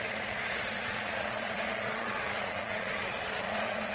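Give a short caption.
Electric hand blender running steadily in a pot of thick haleem. Its motor hum holds one even pitch under the noise of the stew being churned. It is mashing the lentils, wheat and meat together: the 'ghota' step that gives haleem its stringy texture.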